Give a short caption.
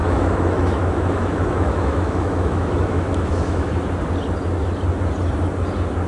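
SNCF BB 67400-class diesel locomotives' SEMT Pielstick V16 PA4 engines working at full power up a steep grade: a deep, steady rumble that slowly fades as the train pulls away.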